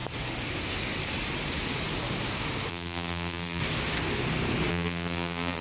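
Motor scooter engine running steadily, a low hum under a constant hiss of street noise.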